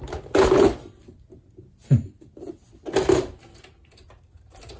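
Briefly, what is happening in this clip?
Several sharp knocks and clacks of hard plastic as a Brother sewing machine's plastic housing is handled and opened.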